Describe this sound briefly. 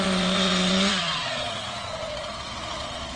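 STIHL MS 251 chainsaw's two-stroke engine idling.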